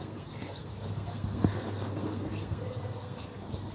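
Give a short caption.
Flock of rock pigeons feeding on a concrete rooftop.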